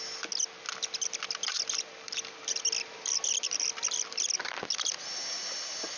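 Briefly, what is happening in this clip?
Clicks and crackles of a sheet of PVC foam board being handled and flexed on a metal-topped workbench.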